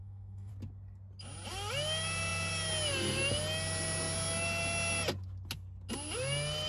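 Cordless drill boring through a plastic interior trim panel: the motor whine rises as it spins up, dips briefly under load, then runs steady for a few seconds and stops. After a short pause there is a second, shorter burst.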